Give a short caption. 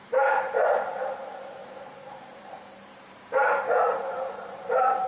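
Dog barking.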